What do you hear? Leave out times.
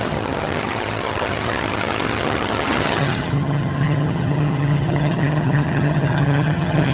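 Waves and boat spray splashing in a rough inlet.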